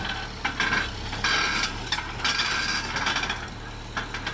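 Hitachi EX150 excavator's diesel engine running steadily, with repeated short higher-pitched bursts of noise over it as the machine works a strap hitched to its bucket.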